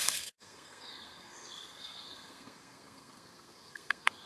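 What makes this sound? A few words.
forest ambience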